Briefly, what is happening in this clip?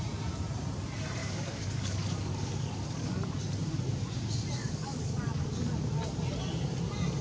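Steady low rumble of outdoor background noise, with faint voices in the distance.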